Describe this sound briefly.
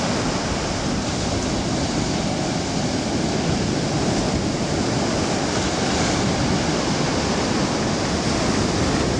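Ocean surf breaking and washing up a sandy beach.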